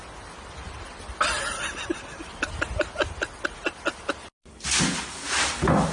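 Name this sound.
cat litter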